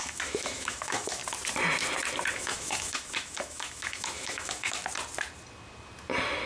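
Crinkling and many small clicks from gloved hands handling a plastic hair-colour applicator bottle. It stops about five seconds in, and a faint steady hiss starts near the end.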